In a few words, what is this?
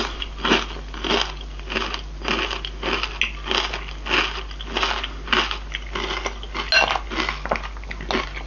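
chewing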